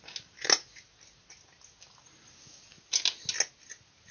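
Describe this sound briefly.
Cat crunching dry kibble: a scatter of short, irregular crunches.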